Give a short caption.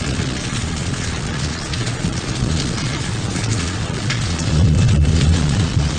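Thunderstorm: steady rain falling with rolls of low thunder.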